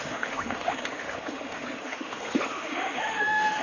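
Chickens clucking, with a rooster crowing once about three seconds in, over a scatter of light clicks.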